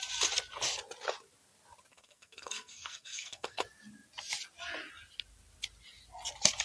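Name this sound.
paper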